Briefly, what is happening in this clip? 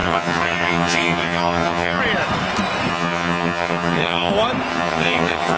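Hockey arena sound: a continuous crowd din with voices, broken by several sharp clacks of sticks, puck and players hitting the boards.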